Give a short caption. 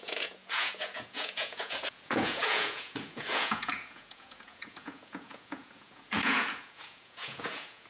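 Hard plastic clicks, taps and rattles as a GoPro camera housing and its plastic mount are handled and fitted onto a motorcycle helmet's curved adhesive mount.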